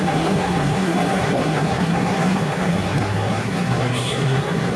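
Steady low rumble of engines and street noise, with no single event standing out.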